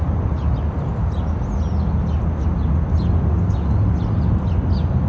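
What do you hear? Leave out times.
Steady low rumble with many faint, short, high chirps of small birds throughout.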